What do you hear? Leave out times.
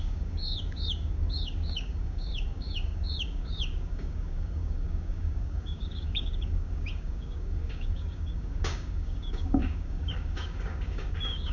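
Baby chick peeping.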